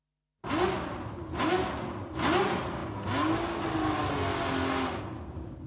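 Race car engine accelerating hard through the gears, starting suddenly a moment in: three or four quick rising revs, each cut by a gear change, then a longer held pitch that slowly falls and fades.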